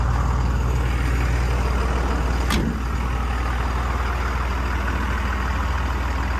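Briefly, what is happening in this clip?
2003 Freightliner MT-55's 5.9-litre Cummins diesel idling steadily while parked.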